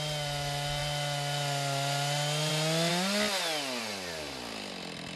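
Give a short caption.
Chainsaw on a Norwood PortaMill chainsaw mill ripping a log lengthwise, the engine running steadily under load.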